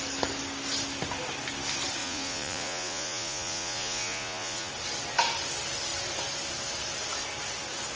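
40-horsepower DC motor running on test with a steady hum and hiss, with a few short hisses from an aerosol spray can.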